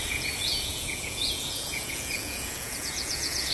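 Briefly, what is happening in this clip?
Wetland ambience.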